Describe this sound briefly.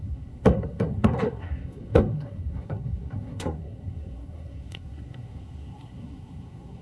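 A sheet-metal electrical cabinet door on a circular knitting machine is swung shut and latched, giving a run of knocks and clicks over a steady low factory hum.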